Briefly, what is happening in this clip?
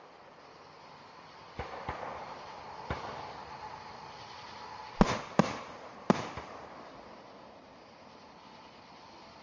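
Aerial firework shells bursting overhead: about eight sharp bangs at irregular intervals, each trailing off in a short echo.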